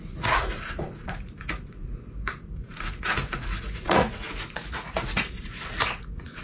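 Plastic bag of soft-plastic fishing baits being cut open with a knife and handled: irregular crinkling rustles and small clicks, with a sharper snap about four seconds in.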